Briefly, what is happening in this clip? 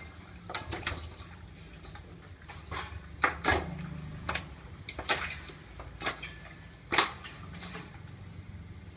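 Hands turning and mixing pieces of goose meat in a steel pot: irregular clicks and knocks as meat and bones hit the pot's side.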